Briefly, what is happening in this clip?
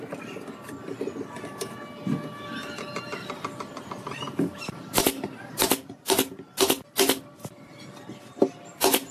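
Pneumatic brad nailer firing into a wooden frame, about a dozen sharp shots in quick clusters.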